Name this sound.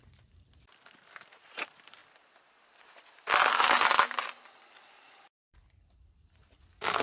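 car tyre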